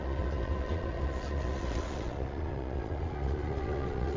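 Diesel locomotive running, heard inside its cab: a steady low rumble, with a brief steady tone about four seconds in.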